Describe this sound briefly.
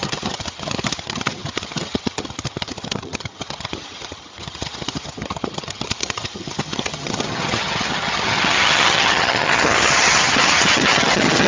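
'Shapka Monomakha' pyrotechnic fountain burning.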